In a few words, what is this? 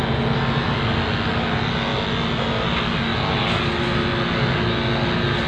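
hair clippers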